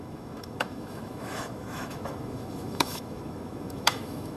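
Lenovo ThinkPad E14 bottom panel's clips snapping into place as the panel is pressed back onto the laptop: three sharp clicks, a small one about a second in and two louder ones about three and four seconds in, with faint rubbing of the case between.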